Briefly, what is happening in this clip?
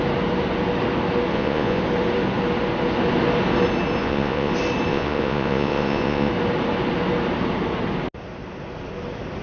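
Avanti West Coast Class 390 Pendolino electric train pulling slowly into the platform.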